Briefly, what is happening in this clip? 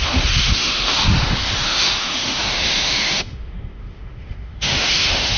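Compressed-air paint spray gun with a gravity-feed cup spraying paint: a steady hiss of air and atomised paint.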